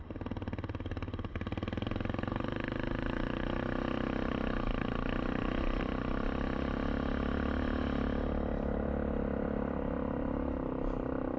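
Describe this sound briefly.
A three-wheeler ATV's engine running steadily as it rides along a dirt track.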